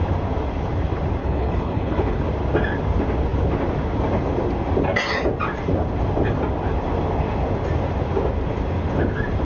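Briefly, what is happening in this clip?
Electric train running along the line, heard from inside the front cab: a steady rumble of wheels on rail with faint, irregular clicks.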